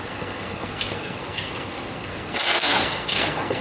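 Low room tone for about two and a half seconds, then a loud, short scraping noise close to the microphone, followed by a second, weaker one under a second later.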